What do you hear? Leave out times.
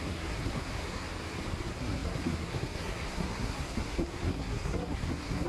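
Steady rush of falling water from Dynjandi waterfall and its lower cascades, with wind buffeting the microphone.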